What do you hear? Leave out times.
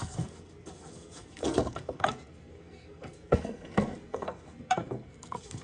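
Cardboard and plastic packaging being handled.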